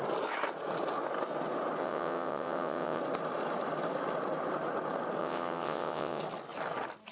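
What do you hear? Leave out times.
Skateboard wheels rolling steadily over rough asphalt.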